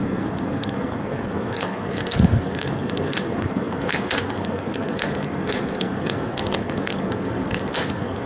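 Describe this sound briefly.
3x3 puzzle cube being turned by hand.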